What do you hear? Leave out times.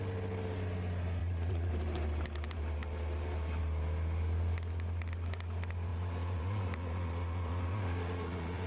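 1972 BMW R75/5's air-cooled 750 cc boxer twin running hard under race conditions, heard from on board with wind rushing over the microphone.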